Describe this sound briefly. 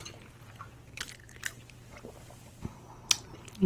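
A person chewing food close to the microphone: irregular wet mouth clicks, smacks and crunches.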